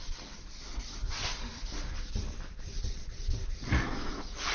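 Marker writing being wiped off a whiteboard by hand, in repeated rubbing strokes. The strongest swipes come near the end.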